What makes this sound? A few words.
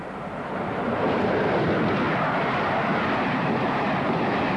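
passing noise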